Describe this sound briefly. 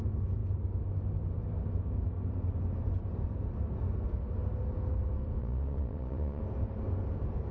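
Porsche sports car engine running hard on a race track, heard from inside the cabin under a heavy rumble of road and wind noise.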